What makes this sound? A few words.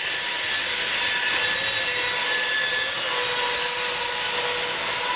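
freight train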